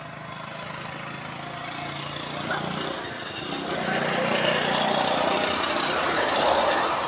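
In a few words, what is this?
motor vehicle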